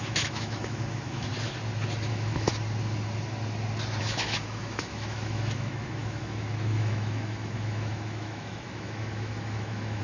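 Steady low mechanical hum, with a few faint clicks in the first half.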